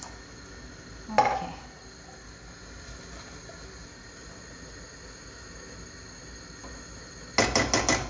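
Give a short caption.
Metal spoon clinking and scraping against a stainless steel pot while stirring tomato sauce.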